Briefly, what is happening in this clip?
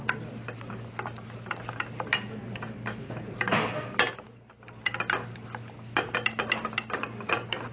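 Wooden spatula stirring and scraping butter and flour around a small stainless-steel saucepan, with many quick scrapes and knocks against the pan as a roux is cooked. A steady low hum sits underneath for much of the time.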